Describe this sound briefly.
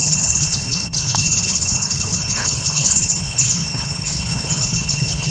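A high, fast-pulsing insect chorus that breaks off and starts again in runs, over a low steady hum.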